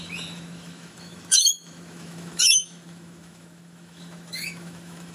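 Sulphur-crested cockatoo giving short, sharp squawks: two loud ones about a second apart, then a fainter one near the end.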